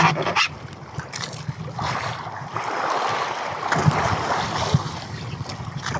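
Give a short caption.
Wind and choppy sea water splashing around a small outrigger fishing boat, swelling and easing, with a few sharp knocks.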